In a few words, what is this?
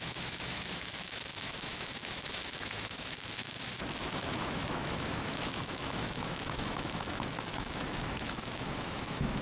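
campfire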